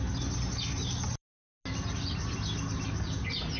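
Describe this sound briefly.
Outdoor ambience of small birds chirping and twittering.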